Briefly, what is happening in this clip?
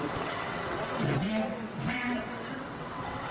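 Loud, steady hissing noise with a faint steady hum, typical of jobsite equipment running.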